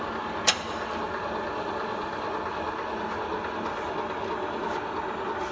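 Steelmaster SM-SLC-20 button punch snap lock roll former running, its nine-station rolls forming a galvanized steel strip into the female snap lock profile: steady machine noise, with one sharp click just under half a second in.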